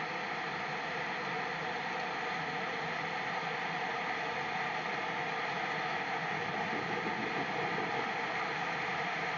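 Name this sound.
underwater noise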